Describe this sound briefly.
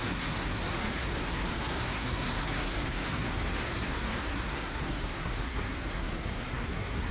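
Trümmelbach Falls pouring through a narrow rock gorge: a loud, steady rush of falling water.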